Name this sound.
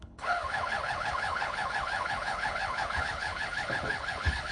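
motorcycle starter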